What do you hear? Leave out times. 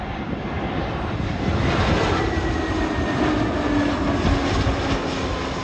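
Lufthansa Airbus A320 jet airliner on final approach with its landing gear down, passing low overhead.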